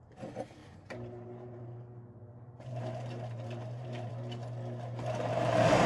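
Harbor Freight Central Machinery 4x36 belt and disc sander switched on with a click a little over half a second in, its electric motor humming steadily as the belt runs. From about halfway the sound grows rougher, and near the end it turns loud and harsh as steel is ground on the belt.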